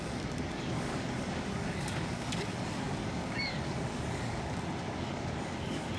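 Steady rushing outdoor background noise with a few short bird chirps, and a couple of sharp clicks around the middle.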